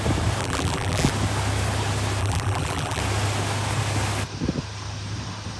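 Boat motor running steadily with a low hum, under a loud rushing hiss that stops about four seconds in.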